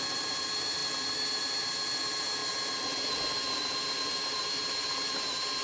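Makita XPH14 18V brushless hammer drill in speed one, boring through a wooden board with a Diablo Speed Demon spade bit. The motor's whine holds an even pitch under load, then dips and stops abruptly just before the end.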